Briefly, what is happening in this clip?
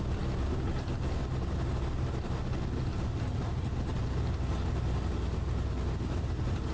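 Hakodate city tram running along street track, heard from inside the car as a steady low rumble.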